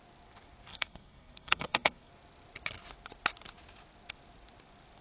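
A few sharp, brief clicks and taps of small hard objects, with a quick run of four about two seconds in, over a faint steady hum.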